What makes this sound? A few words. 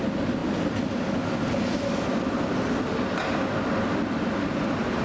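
tram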